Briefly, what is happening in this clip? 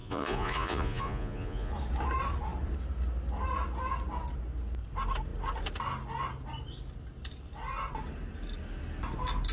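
Sharp metal clicks and knocks from handling the parts of an antique electric fire bell while its terminal nuts are worked loose.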